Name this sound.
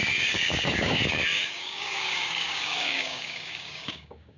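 angle grinder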